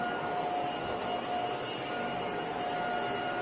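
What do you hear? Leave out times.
Ryobi RY18BVXA 18 V brushless cordless leaf blower-vac running steadily in blow mode at its lowest speed: a steady high fan whine over a rush of air.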